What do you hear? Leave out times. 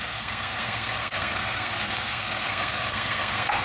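Diced vegetables (onion, carrot, peas, capsicum, cabbage) sizzling in hot oil in a wok as they are stirred with a spatula.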